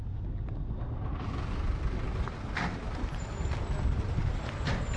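Buses and road traffic: a steady low engine rumble, with two short hissing bursts, one about three seconds in and one near the end.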